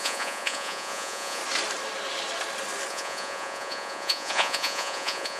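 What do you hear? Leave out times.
Chairlift machinery running: a steady mechanical hum with irregular clacks and rattles.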